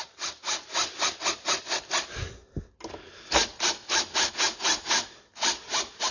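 Milwaukee M18 cordless impact driver driving a terminal screw into a light switch, in two spells of rapid, evenly spaced strokes, about four a second, with a pause of about a second between them.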